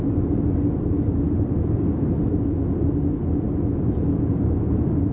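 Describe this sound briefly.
Steady cabin noise inside an Airbus A320-232 in flight: the rush of air past the fuselage and the drone of its IAE V2500 engines, with a steady low hum.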